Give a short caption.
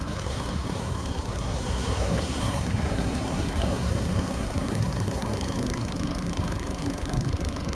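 City street noise heard from a bicycle riding over rain-wet pavement.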